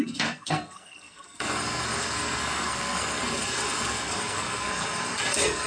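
A glass lid clinks onto a wok a few times. From about one and a half seconds in, milkfish steaks in sauce sizzle steadily in the uncovered pan, and near the end a metal spatula knocks once against the wok.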